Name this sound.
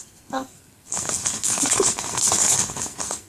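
crisp packet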